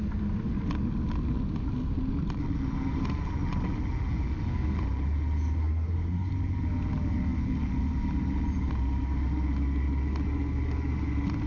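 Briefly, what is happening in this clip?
Car traffic passing and pulling away, heard over heavy wind rumble on a handlebar-mounted camera microphone.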